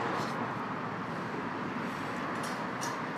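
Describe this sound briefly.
Steady hum of road traffic on a street, with no single vehicle standing out.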